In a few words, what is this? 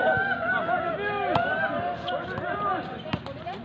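basketball game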